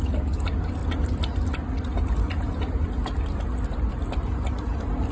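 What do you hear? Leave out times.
Australian Kelpie puppy lapping water from a bowl.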